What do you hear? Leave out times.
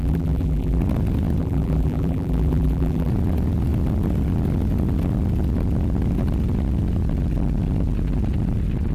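Heavy wind buffeting on an outside-mounted camera microphone on a Nissan Skyline GT-R R33 at speed: a loud, steady low rumble that covers the engine.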